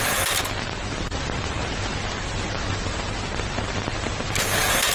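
Old-film effect: steady hiss with a low hum and scattered crackling clicks, broken by two short loud bursts of noise, one about half a second in and one near the end.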